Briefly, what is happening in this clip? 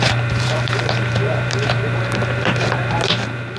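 Hands kneading and folding glitter slime, giving scattered sharp clicks and pops at irregular moments over a steady low hum.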